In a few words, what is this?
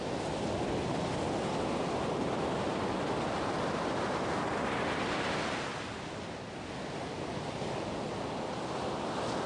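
wind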